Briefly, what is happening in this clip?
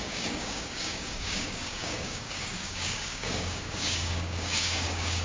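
Whiteboard eraser wiping marker writing off a whiteboard in quick, repeated back-and-forth strokes.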